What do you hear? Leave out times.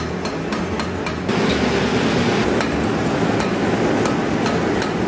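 Hammer blows on hot steel.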